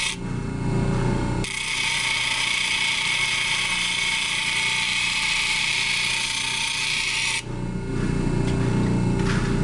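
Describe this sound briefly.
Labradorite slab being ground on a spinning 100-grit lapidary lap wheel, rough-shaping its edge: a steady, loud gritty hiss.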